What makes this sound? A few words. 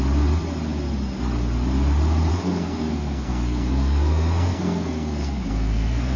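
truck engine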